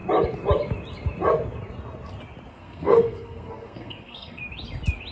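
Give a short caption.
Birds singing, with repeated high chirps and a run of quick rising whistles.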